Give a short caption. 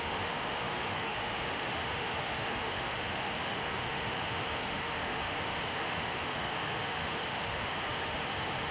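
Hennessey Venom GT's twin-turbo V8 accelerating hard.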